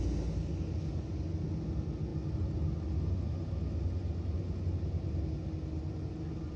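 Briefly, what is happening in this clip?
Mercedes-Benz Citaro O530 city bus's diesel engine and drivetrain heard from inside the passenger cabin while driving.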